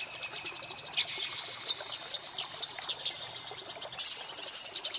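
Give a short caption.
Songbird singing continuously.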